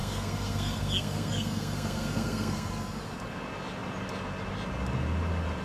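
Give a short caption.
Koenigsegg CCX's 4.7-litre V8 idling steadily.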